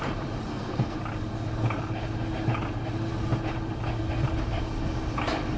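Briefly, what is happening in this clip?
Alpine coaster sled running along its steel tube rails: a steady low rolling rumble from the wheels on the track, with scattered clicks and rattles.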